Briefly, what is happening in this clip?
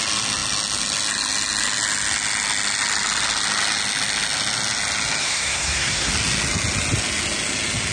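Battery-powered TrackMaster Thomas toy engine running along plastic track with its coaches, a steady motor whirr.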